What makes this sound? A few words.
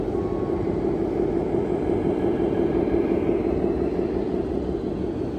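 RC truck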